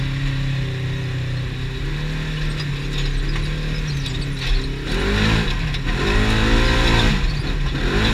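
Polaris RZR 1000's twin-cylinder engine running steadily on the move, then revving up and down several times from about halfway, just after a thump; the revs drop away near the end.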